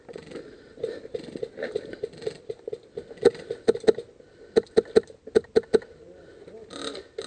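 VFC SCAR-L airsoft rifle firing semi-auto: about ten sharp shots in quick groups of two and three, starting about three seconds in and ending about two and a half seconds later.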